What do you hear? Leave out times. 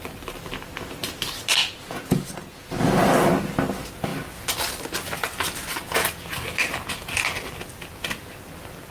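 A small square of sticky-note paper being folded by hand: faint intermittent rustling and crisp creasing, with scattered light clicks and taps of fingers and paper on the table.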